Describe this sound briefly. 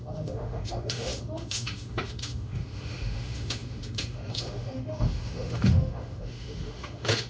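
Butcher's knife working through a hanging leg of veal: scattered clicks, scrapes and knocks as the meat is cut and pulled from the bone.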